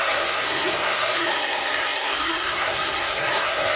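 A 16-inch DeWalt 60-volt battery chainsaw cutting through a log. Its electric motor gives a steady whine that shifts slightly in pitch as the load changes, over the hiss of the chain chewing wood.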